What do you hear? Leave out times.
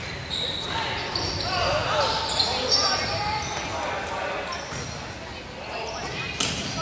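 An indoor volleyball rally: the ball is struck and hit again and again in an echoing gym, amid shouts from players and spectators.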